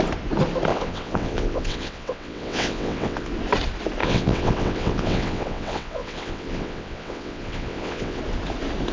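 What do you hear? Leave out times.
Footsteps on forest-floor leaf litter and twigs, an irregular run of soft crackles with a few sharper clicks.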